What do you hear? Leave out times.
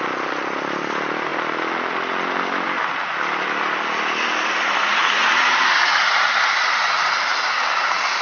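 Steady rain hiss with a motor vehicle passing.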